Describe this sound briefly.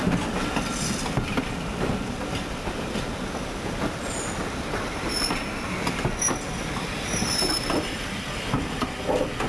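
Railway passenger coaches of a diesel-hauled train rolling past, the wheels clicking over rail joints over a continuous rumble.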